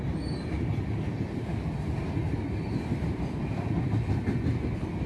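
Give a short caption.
LHB coaches of a Rajdhani Express passing at speed, a steady rumble and clatter of wheels on the rails.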